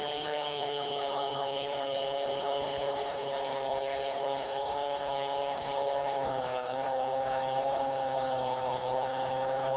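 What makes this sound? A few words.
chainsaw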